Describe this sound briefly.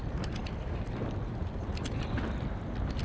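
Wind rushing over a handlebar-mounted camera's microphone as a bike rolls along a dirt trail, with tyre noise and scattered small clicks and rattles.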